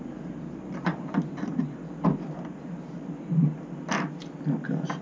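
Scattered light clicks and taps of a small R4 ball bearing being pressed into a 3D-printed plastic gun carriage, with two sharper knocks about two and four seconds in.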